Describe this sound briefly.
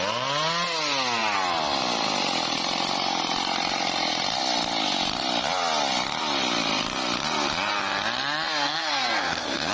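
Stihl MS 381 two-stroke chainsaw running steadily without cutting.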